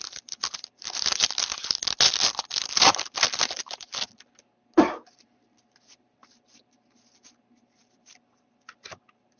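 Foil hockey card pack wrapper being slit, crinkled and torn open for about four seconds. Then comes a single thump about five seconds in, and after it only faint light ticks of the cards being handled.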